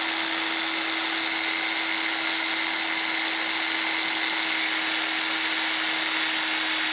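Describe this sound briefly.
Electric drill running at full speed with a steady motor whine as its bit bores through a plastic cassette tape, putting up so little resistance that the pitch barely changes.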